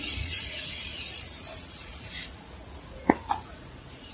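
Asus VivoBook 15 laptop running with a steady high hiss as Windows shuts down. The hiss cuts out about two seconds in as the laptop powers off. Two faint clicks follow about a second later.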